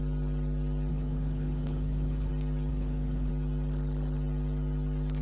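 Steady low electrical hum, a fixed buzz of stacked tones that does not change.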